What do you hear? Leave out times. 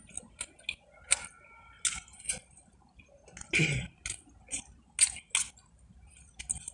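Close-miked eating: wet chewing and mouth sounds, with scattered sharp clicks of a fork against a food bowl.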